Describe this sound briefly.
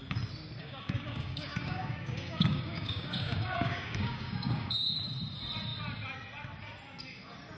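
Basketball game on a hardwood gym floor: a basketball bouncing on the boards under indistinct players' and spectators' voices, echoing in a large hall.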